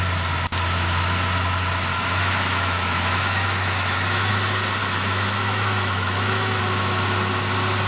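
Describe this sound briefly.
Vehicle engine running steadily, a low drone.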